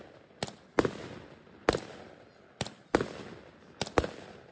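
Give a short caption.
Multi-shot aerial firework cake firing.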